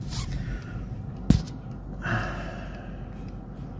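Camera or phone being handled: a breath, then a single sharp knock about one and a half seconds in, and a short faint vocal sound, over a low steady rumble.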